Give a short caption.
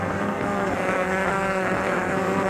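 Drone motors and propellers whining steadily at close range, the pitch wavering slightly as the craft manoeuvres.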